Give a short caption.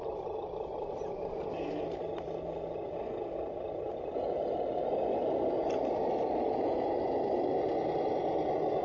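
Electric motors and geared drivetrains of scale RC crawler trucks (Traxxas and RC4WD Land Rover Defender 110s) running, a steady grinding whine. It drops away abruptly and comes back several times.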